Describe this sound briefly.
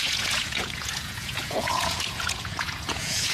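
Footsteps in rubber boots squelching through wet mud, an irregular run of short wet sounds.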